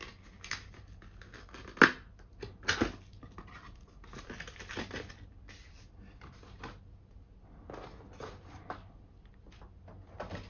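Hands handling a clear plastic hard-shell phone case and its paper and cardboard inserts: scratchy rustling of card and paper sliding against the plastic, broken by sharp clicks and taps. The loudest clicks come about one and a half and two and a half seconds in, and a longer rustle follows.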